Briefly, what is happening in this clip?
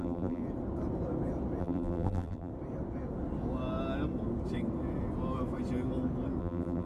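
Steady road and engine noise heard from inside a car's cabin at expressway speed, a continuous low rumble of tyres and engine.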